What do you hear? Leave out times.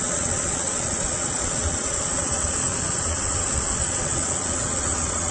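Steady, high-pitched insect drone that runs unbroken and never changes in level.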